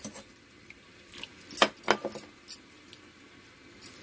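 Spoon clinking against a steel bowl several times in short, separate taps, the loudest a little under two seconds in, as a spice-and-water mix is stirred and the spoon is knocked off on the rim.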